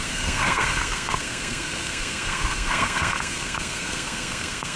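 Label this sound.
rustling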